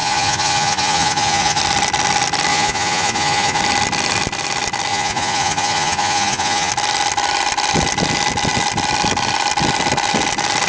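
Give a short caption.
TURBOSPOKE bicycle exhaust: a plastic motor card flapping against the spokes of the turning wheel, its rapid clatter sent through the plastic exhaust pipe into a steady motorbike-like buzz.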